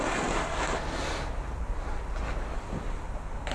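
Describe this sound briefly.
Someone moving through a doorway on a rubble-strewn floor: footsteps and clothing rustle.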